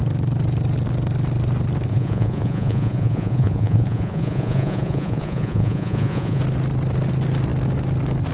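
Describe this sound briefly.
Motorcycle engine running steadily while riding along a road, a constant low drone that holds the same pitch with only small changes.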